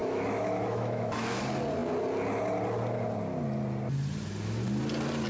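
Ram pickup truck engines revving under load, pitch climbing and falling, with tyres spinning in snow and mud. The sound jumps abruptly about half a second in and again about three and a half seconds in.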